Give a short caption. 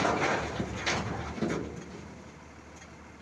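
Heavy engine running steadily while a Komatsu hydraulic excavator's bucket digs into and drops broken quarry rock.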